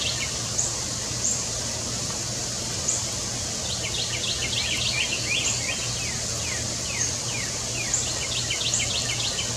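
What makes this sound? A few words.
songbird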